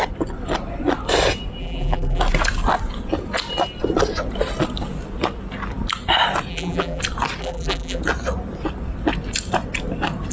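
Close-up eating sounds of someone eating rice noodles in spicy broth: chewing with many quick, wet mouth clicks, and a few louder slurps or bites now and then.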